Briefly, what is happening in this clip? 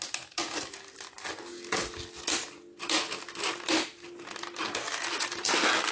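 Clear plastic accessory bag crinkling as it is handled and pulled open by hand.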